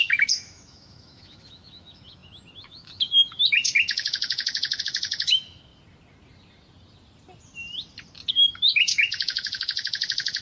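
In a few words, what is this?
bird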